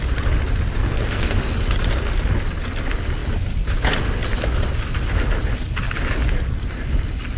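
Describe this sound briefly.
Mountain bike descending a dirt flow trail: steady rushing wind on the action camera's microphone and tyre noise, with short rattles and knocks as the bike goes over bumps.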